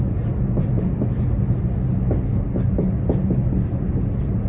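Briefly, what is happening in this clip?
Dry-erase marker writing on a whiteboard: a run of short, faint, irregular strokes as the letters are drawn, over a steady low hum.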